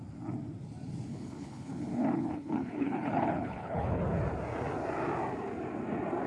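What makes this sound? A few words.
jet aircraft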